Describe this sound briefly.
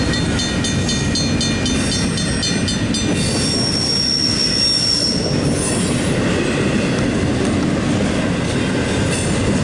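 Double-stack intermodal freight cars rolling past with a steady heavy rumble of wheels on rail.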